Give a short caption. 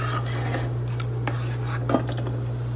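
A spoon stirring a thickening cream-and-corn sauce in a stainless steel saucepan.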